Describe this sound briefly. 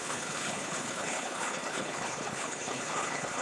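RSB 120 joint cleaner running: its small engine drives rotating wire brushes that scour dust and debris out of an expansion joint in concrete pavement. The noise is steady and harsh, with a strong high hiss.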